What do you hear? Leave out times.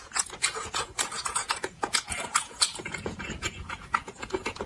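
Close-miked eating: wet sucking, slurping and chewing, with many irregular clicks and lip smacks as thin-shelled pieces of spicy braised food are pinched apart by hand and eaten.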